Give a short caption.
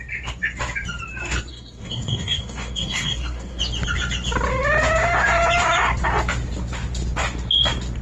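Serama bantam chickens calling.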